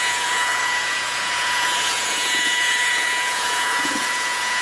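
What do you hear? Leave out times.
Ryobi ONE+ cordless stick vacuum running on carpet, sucking up spilled cat litter and dust: a steady motor whine over a rush of air that swells and eases with each push and pull of the head.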